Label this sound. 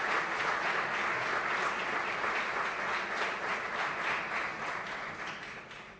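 applause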